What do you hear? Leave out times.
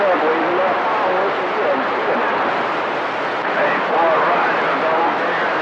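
CB radio receiver tuned to channel 28 (27.285 MHz) passing skip signals from distant stations: unintelligible voices mixed with heavy static.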